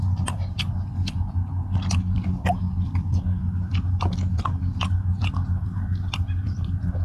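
People chewing and smacking their lips while eating rice with fish and curry, a steady run of short, wet mouth clicks and smacks. A steady low hum runs underneath.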